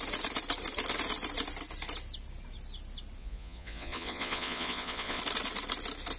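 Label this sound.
sewing machine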